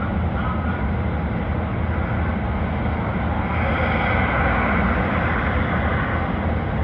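Steady rumble and hiss of a vehicle heard from inside a stationary patrol car, swelling louder for a few seconds about halfway through.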